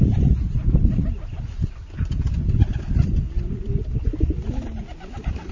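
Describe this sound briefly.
Racing pigeons cooing again and again, low-pitched calls that rise and fall, over a steady low rumble.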